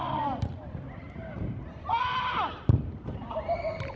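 Footballers shouting across the pitch in long, high, drawn-out calls, three of them. About three seconds in comes a single sharp thud of a football being struck.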